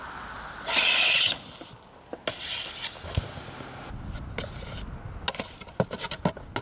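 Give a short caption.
Snowboard hitting and scraping on rails, concrete and snow: a string of sharp knocks and clacks.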